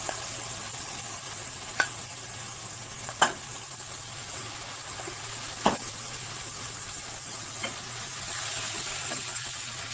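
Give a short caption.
Garlic, tomatoes and ground pork sizzling in hot oil in a stainless steel sauté pan while being stirred with a wooden spoon, with a few sharp taps of the spoon against the pan.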